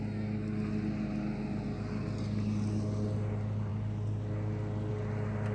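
Cub Cadet zero-turn riding mower's engine running at a steady speed as the mower drives across the lawn.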